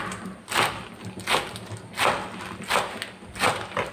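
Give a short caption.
Kitchen knife chopping radish greens on a wooden cutting board.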